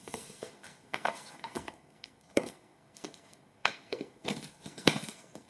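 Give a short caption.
Plastic bag of granulated sweetener crinkling as it is poured, with scattered light clicks and knocks of a plastic Magic Bullet blender cup being handled and set in place.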